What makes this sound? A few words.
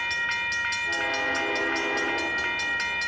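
train horn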